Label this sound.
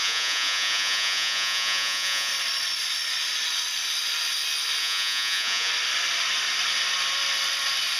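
angle grinder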